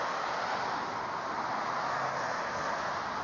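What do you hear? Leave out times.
British Airways Airbus A380 climbing out after takeoff, its four Rolls-Royce Trent 900 engines making a steady jet roar that swells and eases slowly.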